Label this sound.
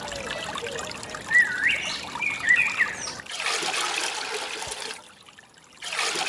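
water pouring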